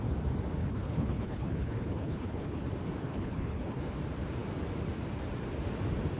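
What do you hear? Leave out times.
Ocean surf breaking and washing over a rocky reef shelf: a steady rush of water with no single wave crash standing out.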